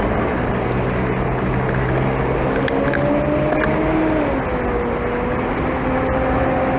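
Wind rushing over the microphone of a bicycle rolling downhill, with the hum of a motor vehicle's engine underneath whose pitch drops about halfway through and then holds steady. A couple of light clicks come near the middle.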